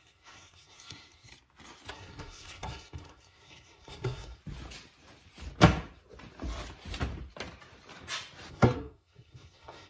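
Fabric rustling and bumping as a cover is spread and smoothed over a camping bed, with scattered knocks and two louder thumps, about five and a half and eight and a half seconds in.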